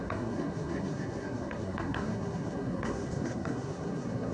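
Chalk writing on a chalkboard: irregular sharp taps and short strokes of the chalk as words are written, over a steady background hiss.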